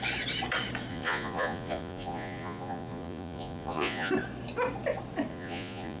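Soft, scattered clicks and rustles of a chocolate bar and its wrapper being handled.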